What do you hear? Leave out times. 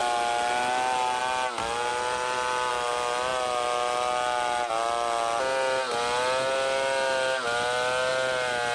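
Large two-stroke chainsaw running at high revs while cutting a big bengkirai hardwood log, its pitch wavering under load.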